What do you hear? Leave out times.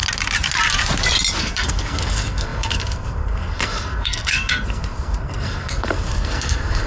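Aerosol spray paint can hissing in short bursts.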